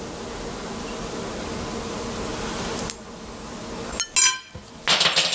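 Steady hiss with a faint hum, cut off suddenly about halfway through. Soon after come a couple of sharp metallic clinks with a short ring, like a metal spoon knocking against a dish, and then a brief rustling noise near the end.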